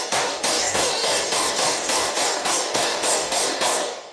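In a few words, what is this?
pistol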